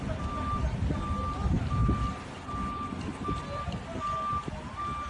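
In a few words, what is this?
backup alarm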